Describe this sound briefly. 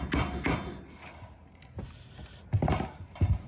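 Hammer driving nails through sheet-metal angle flashing into a roof deck.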